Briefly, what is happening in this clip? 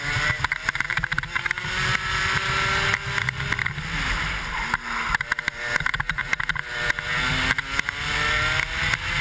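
Single-cylinder two-stroke racing kart engine under full throttle through a lap, heard from the driver's helmet. Its pitch climbs steadily along the straights and holds high.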